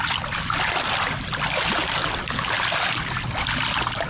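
Pond water sloshing and trickling, with many small splashing ticks over a steady low rumble.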